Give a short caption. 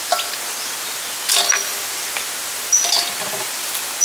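Hands packing lemongrass stalks and lime leaves into a metal pot around a raw whole chicken: scattered clicks, knocks and rustles against the metal.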